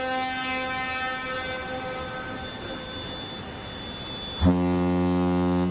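Ship's horn blasts: a higher-pitched horn sounding and fading over the first three seconds or so, then, almost five seconds in, a loud, deep ship's horn blast of about a second and a half that cuts off abruptly.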